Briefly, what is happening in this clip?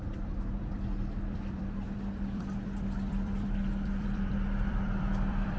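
Traffic passing on a rain-wet road, tyres hissing on the wet asphalt.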